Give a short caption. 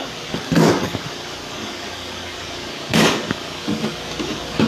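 Snap-off utility knife cutting through the packing tape and strap of a cardboard carton.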